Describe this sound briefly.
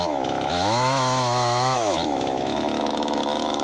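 Petrol two-stroke chainsaw cutting through tree trunks, its engine revving up and falling back again and again as the chain bites into the wood.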